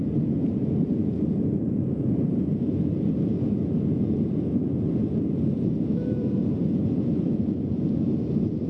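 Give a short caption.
Cabin noise of an Airbus A320-family jet airliner during its takeoff run and climb-out: the engines at takeoff thrust and the rumble of the run, a loud, steady, deep roar heard from a seat over the wing.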